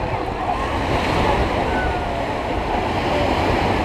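Surf breaking on a beach, with the distant chatter of a crowd and wind rumbling on the microphone.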